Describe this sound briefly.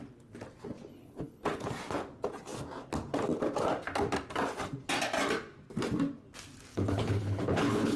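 A trading-card box being opened by hand: a cardboard sleeve slides off a metal tin, amid repeated clicks and knocks of the tin and boxes being handled and set down, with swishes of sliding packaging.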